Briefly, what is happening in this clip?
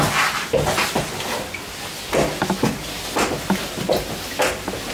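Floor mopping on a laminate floor: the mop head swishing and the mop knocking and clacking against the floor, with footsteps; irregular knocks throughout.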